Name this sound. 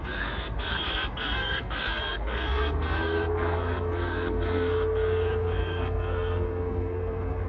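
crow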